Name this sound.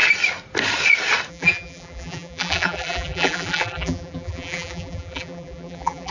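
plastic lid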